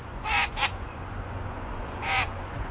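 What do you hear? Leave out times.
Crows calling.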